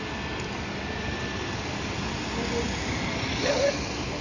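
Ola S1 electric scooter pulling away from a standstill in eco mode and speeding up. Wind rush on the microphone and road noise grow louder as it gains speed.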